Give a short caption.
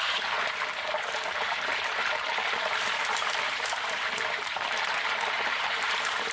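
Hot frying oil sizzling and crackling as it is ladled over a whole chicken held in a wire basket above the wok.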